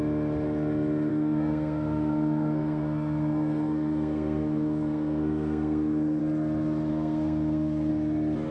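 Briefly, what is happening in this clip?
Boat engine running steadily with an even drone.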